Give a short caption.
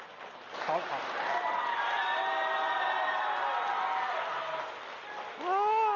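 Theatre audience applauding and cheering.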